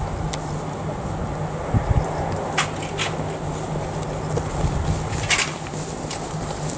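Wind buffeting the microphone over a steady low hum, with a few short, sharp clicks.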